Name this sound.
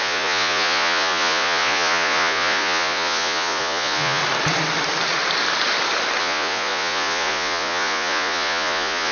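applause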